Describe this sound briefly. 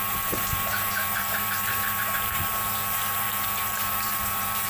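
Julienned radish and spring onion being mixed through wet chilli paste by hand in a bowl: soft wet squishing with scattered faint clicks, over a steady low electrical hum.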